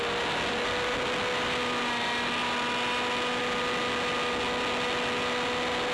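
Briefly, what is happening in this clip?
A small aircraft's engine running steadily and loud at a near-constant pitch, with heavy airflow noise over the onboard camera.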